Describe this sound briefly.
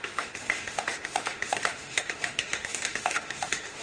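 Spoon beating a thick tofu and chickpea-flour batter in a stainless steel bowl.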